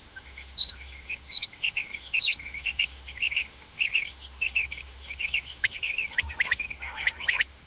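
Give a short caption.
Male quails (batair) calling: quick high clipped notes repeated continuously, at times overlapping, with a few short lulls.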